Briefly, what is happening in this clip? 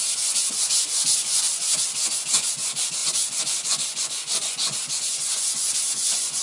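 Fine wet/dry sandpaper rubbed by hand over primer on a car body panel in back-and-forth strokes: a steady rasping scrape as the guide coat is sanded off.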